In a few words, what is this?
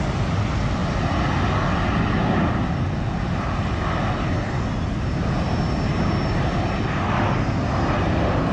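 jet airliner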